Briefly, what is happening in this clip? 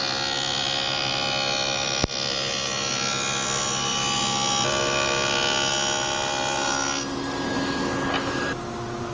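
SawStop 3 HP cabinet table saw running with a stacked dado blade, a steady machine whine, while a board is fed through to cut a rabbet. The tone shifts abruptly a few times.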